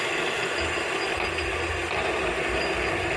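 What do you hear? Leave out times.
Several metal fidget spinners spinning on a hard tabletop, a steady rattling whir of their bearings.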